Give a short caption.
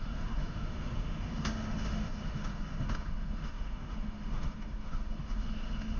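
Alpine coaster cart rolling fast down its rail track.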